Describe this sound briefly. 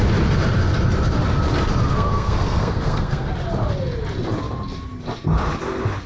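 Electric traction-motor whine of a MAN Lion's City Hybrid bus, heard from inside the cabin.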